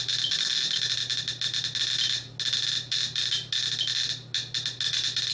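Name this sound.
Geiger counter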